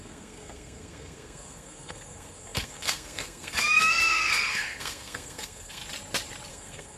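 Steady insect buzz of the forest, broken by a few short clicks and, about three and a half seconds in, a loud high-pitched animal call lasting about a second.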